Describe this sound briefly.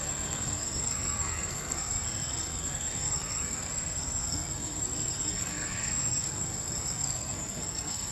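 Forest insects.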